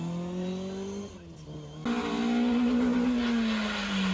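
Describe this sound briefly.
Rally cars' engines revving hard as they accelerate away one after another, the pitch climbing and dropping with each gear change.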